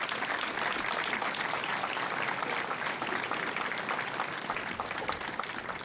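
An audience applauding: many people clapping together in a steady patter that thins out and fades near the end.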